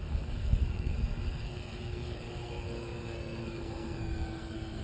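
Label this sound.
RC airplane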